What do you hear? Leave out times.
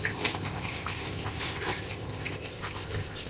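Water dripping from freshly boiled chilies and tomato in a wire strainer onto a wet stone mortar, with a few light clicks, over a steady low hum.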